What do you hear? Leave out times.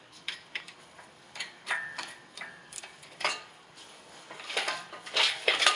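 A string of sharp metal-on-metal clinks and clanks, several ringing briefly, as an engine hoist and its hardware are handled at a truck's engine bay.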